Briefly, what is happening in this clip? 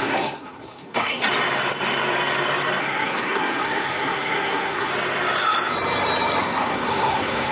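Lathe turning a cast iron truck brake drum, the cutting tool scraping steadily along the drum's rim.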